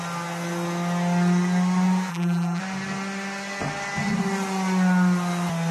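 Electric sheet sander running steadily on a walnut-and-pine cutting board. Its hum rises while it is lifted off the wood and drops again when it is pressed back on. There is a single knock about three and a half seconds in as the board is turned over.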